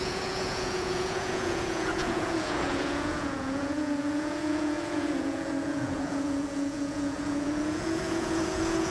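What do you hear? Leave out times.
QAV 250 racing quadcopter's DYS 2300kv brushless motors and propellers whining steadily in flight, heard up close from a camera on the frame. The pitch wavers up and down with the throttle.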